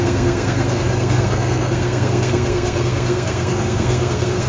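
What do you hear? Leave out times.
Barcode sticker making machine running with a steady, even hum from its motor, no change in speed.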